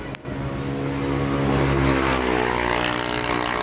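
A motor vehicle engine running close by, growing louder and then falling slowly in pitch as it passes, with a single sharp click about a third of a second in.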